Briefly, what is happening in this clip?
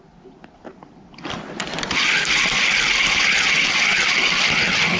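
Rushing river water.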